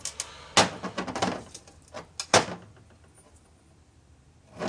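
Steel transmission gears and small parts of a Harley 45 gearbox clinking and knocking as they are handled on a steel workbench. Two sharp metallic knocks stand out, about a second in and again about two and a half seconds in, among lighter clicks.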